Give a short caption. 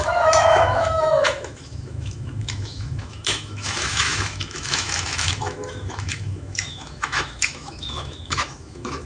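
Close-up eating sounds: chewing, crunching and lip smacks as fried fish and noodles are eaten by hand, with wet clicks from the fingers and tray.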